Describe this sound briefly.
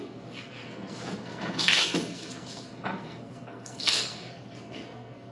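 Metal knocks, scrapes and rattles from commercial washers being shifted on a hand pallet jack.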